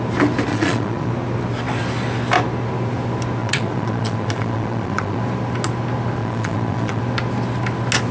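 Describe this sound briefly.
Sharp single clicks of rotary switch detents and lever switches being turned on a Tektronix Type 3B3 time base plug-in's front panel.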